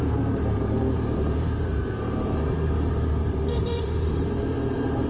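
ATV engine running steadily under way, with a low drone and a hiss over it. A brief two-part horn toot comes about two-thirds of the way through.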